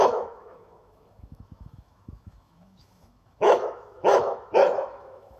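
A dog barking: one bark, then about three seconds later three barks in quick succession, about half a second apart.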